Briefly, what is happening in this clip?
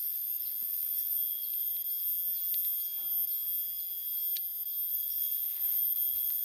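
Steady, shrill drone of insects, several high tones held together.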